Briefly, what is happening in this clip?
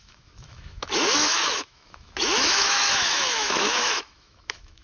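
Small battery-powered chainsaw cutting through branches in three separate bursts.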